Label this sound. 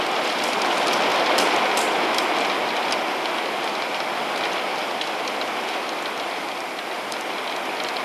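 rain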